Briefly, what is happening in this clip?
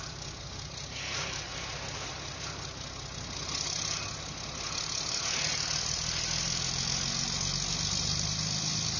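Diesel engine starting up with a sudden catch.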